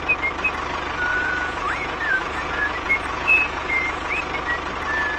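Tractor engine running steadily, with short bird chirps sounding over it throughout.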